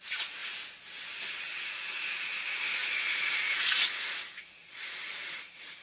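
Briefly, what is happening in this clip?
Hot brass saxophone mouthpiece, just brazed with silver solder, quenched in a jar of water.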